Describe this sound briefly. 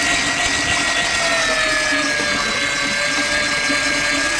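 Small DC toy motor whining steadily as it drives a belt to a miniature water pump.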